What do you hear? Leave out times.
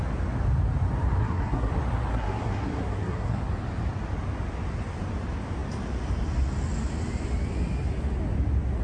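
Road traffic on a multi-lane city street: cars driving past close by, a steady rush of tyres and engines that swells a couple of times as vehicles go by.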